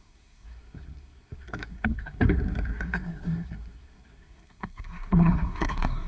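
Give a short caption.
Paddle strokes in an open canoe, heard through the hull-mounted camera.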